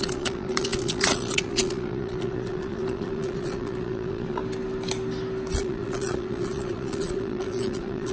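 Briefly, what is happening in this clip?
Handling of a foil trading-card booster pack and its cards.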